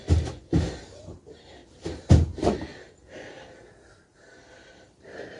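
A man breathing hard mid-burpee, with about four loud, short exhales in the first three seconds, the loudest a little over two seconds in, then quieter panting. There are also thuds of his body and feet on a floor mat as he goes from plank to squat.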